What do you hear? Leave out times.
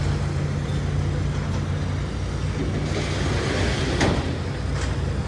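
Heavy diesel machinery running steadily, the engines of an excavator and a roll-off truck, with scattered clanks and knocks of metal and debris.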